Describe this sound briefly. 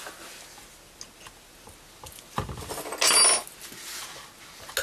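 Irregular clinks, knocks and scrapes as a screwdriver and the rusty metal parts of a Wolfcraft drill press stand are handled and worked apart on a wooden workbench.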